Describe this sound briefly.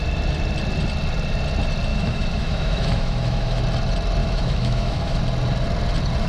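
Ural sidecar motorcycle's boxer-twin engine running steadily as the rig rides along, a low, even rumble.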